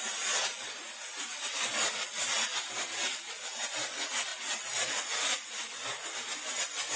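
Automatic rotary polishing machine running, its buffing wheel working a stainless steel mug body: a steady, loud rushing hiss of machinery.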